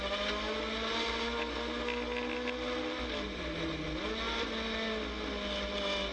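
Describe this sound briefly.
Dirt-track race car's engine heard on board at racing speed, running at high revs.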